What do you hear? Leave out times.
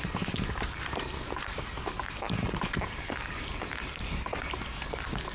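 Nine-day-old bull terrier puppy making short, scattered squeaks and whimpers as it crawls about, with soft scratching of its paws on a terry towel.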